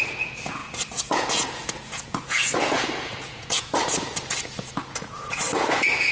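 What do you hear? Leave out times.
Tennis rally on an indoor hard court.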